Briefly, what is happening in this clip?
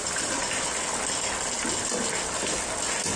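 Pot of water with tomatillos heating on a gas stove, a steady hiss of water close to the boil. A few light knocks.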